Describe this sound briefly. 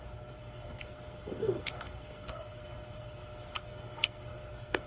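Close-up eating sounds: scattered short, sharp clicks from chewing rice and from a wooden spoon scooping rice off a tray, over a steady low hum.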